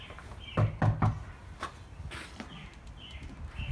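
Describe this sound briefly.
Knocking on a wooden front door.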